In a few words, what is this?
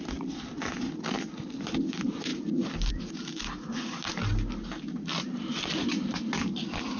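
handling noise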